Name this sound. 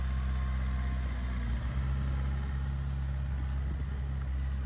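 diesel engine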